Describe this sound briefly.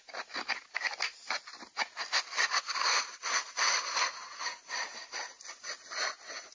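Fingers tapping on the lid of a white ceramic salt dish.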